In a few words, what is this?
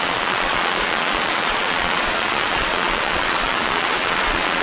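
spillway water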